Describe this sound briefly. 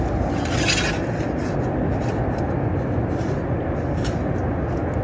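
Steady low rumble of city road traffic.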